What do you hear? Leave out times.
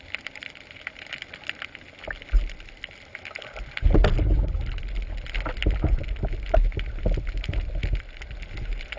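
Underwater noise from a speargun-mounted camera: water rushing and bubbling over the gun, with knocks and rattles.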